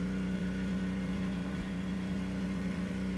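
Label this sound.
motor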